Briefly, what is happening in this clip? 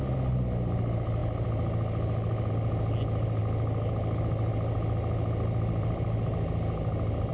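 Piper PA-28-151 Warrior's four-cylinder Lycoming engine and propeller droning steadily, heard from inside the cockpit on final approach.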